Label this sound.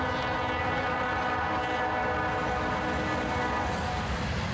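train horn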